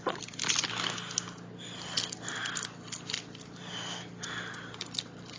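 Foil candy wrapper handled in the fingers, giving faint, scattered crinkles and small crackles.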